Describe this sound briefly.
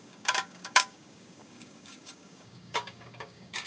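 Irregular light clicks and knocks from hand work on bicycle parts, in short clips separated by cuts where the background hiss changes.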